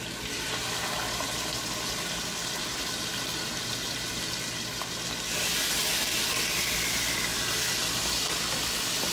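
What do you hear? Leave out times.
Seasoned raw chicken thighs sizzling in butter and olive oil in a hot skillet.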